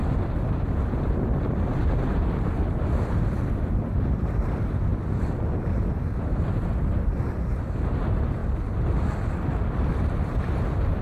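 Strong gusty wind buffeting the microphone, with water rushing along the hull of a sailing yacht under way in strong gusts. It is a steady, heavy rumble with no distinct events.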